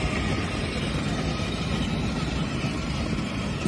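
Battery-powered ride-on toy cars driving over block paving: a steady rolling rumble and rattle of plastic wheels and small electric motors.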